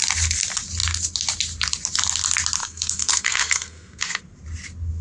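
Thin plastic bag crinkling as it is pulled open and handled to free small plastic game tokens. The crinkling is dense for about four seconds, then stops, leaving a couple of faint rustles.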